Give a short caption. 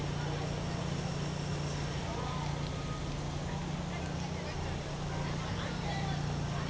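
Busy city street ambience: many people talking over one another, with cars passing close by and a steady low hum underneath.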